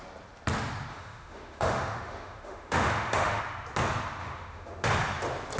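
A basketball dribbled hard on an indoor court: about seven sharp bounces, roughly one a second at first and coming quicker near the end, each ringing on in the echoing gym.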